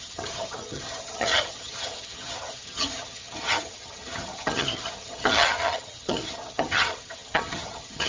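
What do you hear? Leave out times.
Chickpeas and onion frying in oil in a nonstick pan, with a steady sizzle, while a wooden spoon stirs them: irregular scrapes and knocks of the spoon against the pan.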